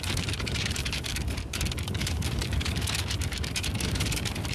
Sasino, at the beach - solo for a magazine
a short solo for a magazine fluttering in the wind. manipulating the position, grip as well as folds of the pages in order to obtain various flapping sounds.